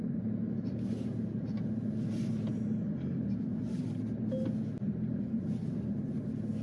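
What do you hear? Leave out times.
Porsche 911 GT3's flat-six engine running steadily at low revs, heard from inside the cabin.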